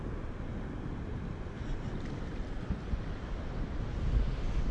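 Shallow surf washing and foaming around the wader, with wind rumbling on the microphone.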